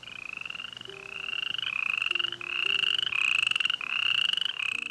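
An animal calling in about seven quick back-to-back trills. Each is a pulsed, buzzy call of under a second that rises slightly in pitch, and they grow louder toward the middle.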